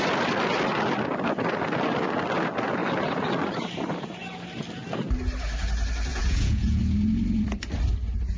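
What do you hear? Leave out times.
Loud wind and road noise heard from a moving vehicle driving on a dirt road.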